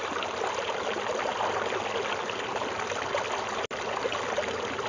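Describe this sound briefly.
Stream water flowing steadily, an even rushing wash with no breaks.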